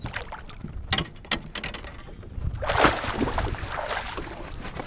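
Water splashing beside a fishing boat as a hooked smallmouth bass is brought up and landed. A few sharp clicks and knocks come about a second in, and the biggest splash about three seconds in.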